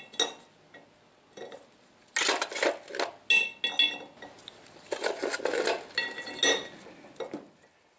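Steel wheel studs clinking as they are picked out of a metal pan and dropped into the stud holes of a brake rotor and hub: several bursts of metal clinks, some with a brief metallic ring.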